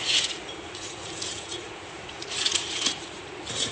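Crisp breaded chicken strips being handled into a parchment-lined bowl: short bursts of paper rustling and crackling near the start, about two and a half seconds in, and near the end.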